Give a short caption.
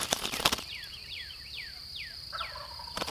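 Osceola wild turkeys gobbling again and again, about seven bouts, with quick high falling chirps and a steady high buzz behind them.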